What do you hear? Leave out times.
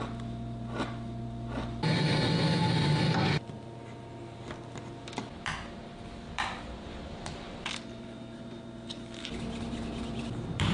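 Leather-working tool sounds: a knife scraping and cutting on leather with scattered light taps, broken by several louder bursts of noise.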